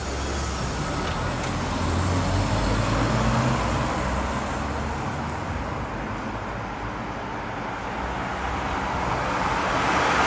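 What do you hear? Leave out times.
Road traffic: a steady hum of passing vehicles.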